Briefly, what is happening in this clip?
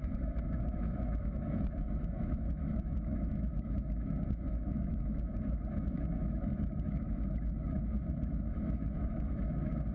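Steady rumble of wind and tyre noise picked up by a GoPro Hero 3 mounted on a mountain bike rolling downhill over asphalt.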